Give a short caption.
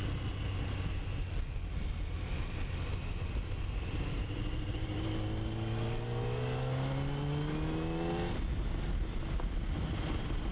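Yamaha FZ1's inline-four engine running at low road speed.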